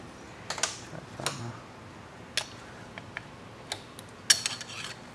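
Irregular light metal clicks and short scrapes from a steel transmission clutch drum as a wavy snap ring is pried out of it with a pick, the sharpest click a little over four seconds in.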